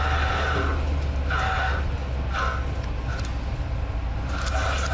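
Mori Seiki ZL-25 CNC lathe cutting a spinning steel-looking hub: a steady low spindle hum, with a higher cutting tone from the tool on the metal that comes and goes in stretches of a second or so and returns strongly near the end.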